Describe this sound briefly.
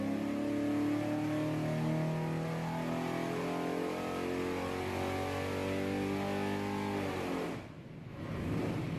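496-cubic-inch big-block Chevy V8 marine engine on an engine dyno: a few quick throttle blips.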